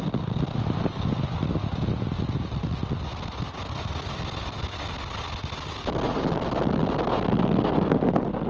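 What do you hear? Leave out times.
Falcon 9 rocket in powered ascent, its nine Merlin 1D first-stage engines firing.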